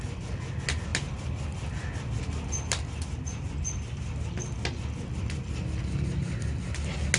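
Steady low hum of a turning potter's wheel, with a few sharp clicks scattered through it.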